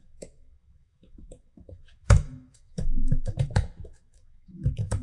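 Computer keyboard being typed on in short runs of sharp key clicks, with one harder clack about two seconds in. Just after it comes a louder, duller noise lasting under a second.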